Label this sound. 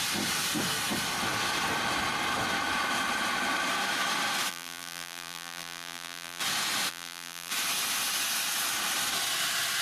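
steam locomotive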